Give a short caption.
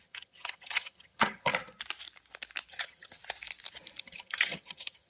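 Foil booster-pack wrapper crinkling and tearing as it is opened by hand.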